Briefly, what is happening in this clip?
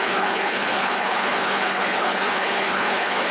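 ED75 AC electric locomotive standing at the platform, its equipment and cooling fans giving off a steady hum with several fixed tones.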